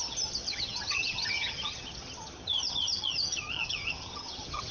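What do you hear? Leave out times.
A chorus of small wild birds chirping and trilling, several at once and overlapping, with repeated runs of rapid, evenly spaced notes.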